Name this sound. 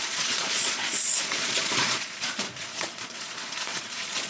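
tissue paper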